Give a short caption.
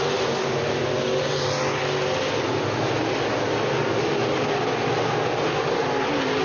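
Dirt-track race cars running laps together, engines droning steadily.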